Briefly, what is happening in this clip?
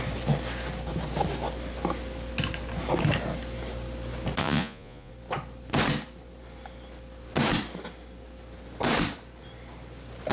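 Pneumatic upholstery staple gun firing staples through fabric into a wooden chair frame.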